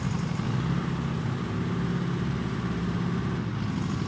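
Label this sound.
tractor engine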